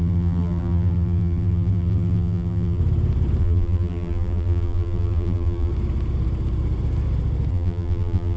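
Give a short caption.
A steady low engine drone that holds an even pitch.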